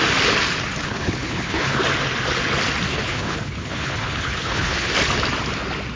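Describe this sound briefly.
Thick wagyu sirloin steak sizzling on a wire grill over charcoal.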